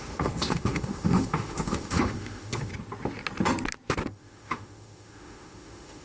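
Handling noise from a camera being moved and set in place inside a freezer cabinet: a quick run of knocks, clicks and scrapes against the cabinet and wire shelves. It stops about four seconds in, leaving a faint steady low hum.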